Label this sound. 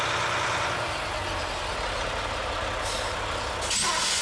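truck engine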